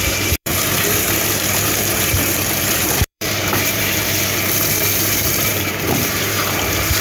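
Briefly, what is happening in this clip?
Water pouring from a pipe into a metal tub while heavy wet fleece blankets are squeezed and turned in it, splashing, with a steady low hum underneath.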